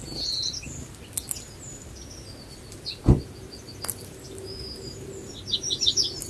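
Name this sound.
birds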